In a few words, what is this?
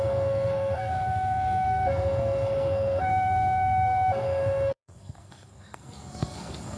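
level crossing alarm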